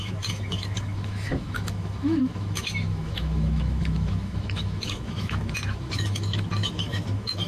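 Someone eating chocolate pudding with a metal spoon from a ceramic bowl: scattered light clicks of the spoon on the bowl and soft chewing and mouth sounds, over a steady low hum.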